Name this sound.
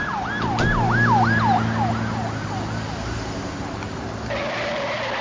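siren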